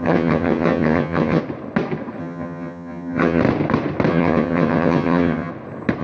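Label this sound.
fireworks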